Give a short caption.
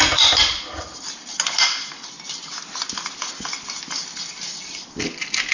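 Cookware and cutlery handled for a meal in a small hut: scattered clinks and knocks of pots and utensils.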